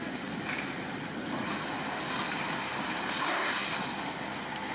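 Fire hose stream spraying water onto the smouldering wreckage of a burned RV: a steady rushing hiss. About three and a half seconds in, a louder whoosh swells up and fades within half a second.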